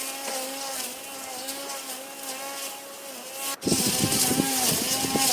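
Cordless electric grass trimmer with a nylon cutting line running, heard from a distance as a steady whine that wavers slightly in pitch while it cuts grass. After a brief dropout about three and a half seconds in, a louder rough crackling noise joins the whine.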